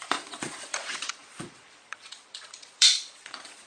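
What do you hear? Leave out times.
Nylon stretcher straps being pulled and rustled.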